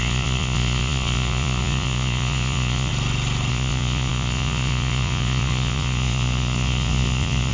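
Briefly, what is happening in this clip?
Ecomax 12 hp walk-behind rotary tiller's engine running steadily under load as its tines till grassy soil.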